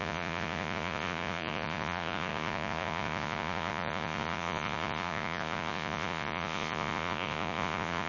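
A heavy vehicle's engine running steadily as it rolls slowly past, with crowd voices behind it.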